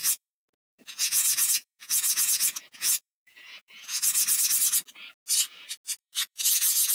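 Glass lens edge being ground by hand on a wet fine diamond hone: faint, rapid scraping strokes back and forth in short runs, with brief silent gaps between runs. The strokes are putting a bevel on the square edge of the lens.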